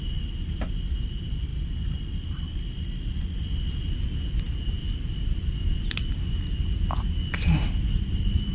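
A steady high-pitched whine over a low rumble, with a few faint clicks from hands working a fishing float and line, the loudest near the end.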